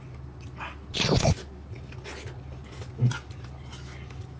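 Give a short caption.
A person chewing and biting food.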